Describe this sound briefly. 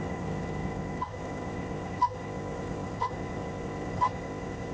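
Film-leader countdown beeps.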